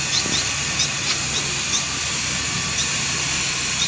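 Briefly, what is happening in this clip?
A flock of pet finches, zebra finches among them, giving many short, high chirps over a steady hiss.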